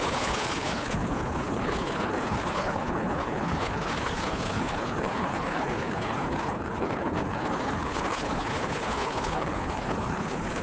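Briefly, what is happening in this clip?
Heavy wind buffeting the microphone of a phone carried on a moving motorbike, a dense steady rush with road and engine noise beneath it.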